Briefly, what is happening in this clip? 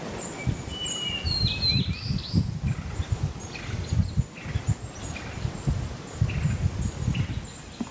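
Woodland ambience.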